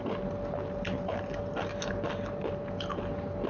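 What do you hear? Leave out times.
Close-miked chewing of crunchy food, crisp fried shallots and sea grapes popping between the teeth.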